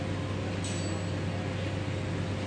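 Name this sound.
machine hum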